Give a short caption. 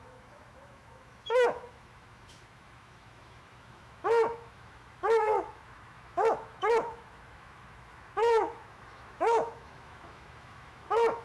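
A dog barking repeatedly.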